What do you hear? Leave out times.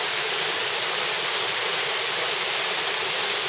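Waterfall cascading over rocks close by: a loud, steady rush of falling water.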